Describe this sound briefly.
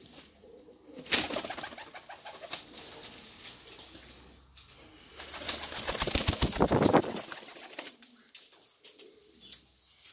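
Reversewing Pouter pigeons cooing, low repeated calls.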